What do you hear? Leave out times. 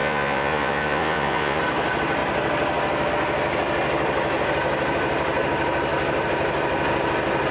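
A boat's engine running loudly and steadily at an even pitch while the boat is under way.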